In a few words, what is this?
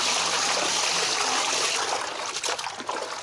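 pouring water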